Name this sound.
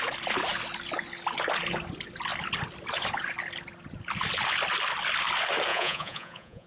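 water splash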